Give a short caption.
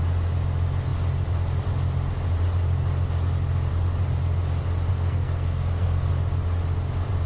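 Steady low drone of a boat's engine, heard from on board, over an even wash of water noise.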